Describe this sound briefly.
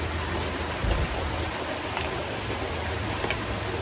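Steady splashing rush of a backyard pool's rock waterfall.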